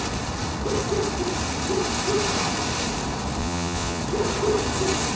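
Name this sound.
emergency blanket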